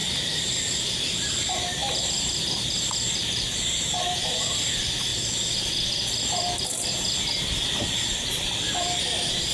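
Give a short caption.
Steady chorus of insects such as crickets at dusk, with several high trilling and pulsing layers.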